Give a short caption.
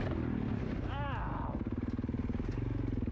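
Dirt bike engines revving, the pitch climbing and falling again several times.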